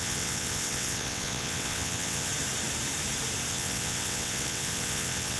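Hot air rework station blowing with a steady hiss, heating the graphics card board so that the solder holding the broken connector pins melts and the pins can be pulled out.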